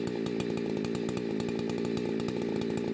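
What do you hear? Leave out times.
Husqvarna two-stroke chainsaw running steadily at a low, even engine speed, idling without cutting.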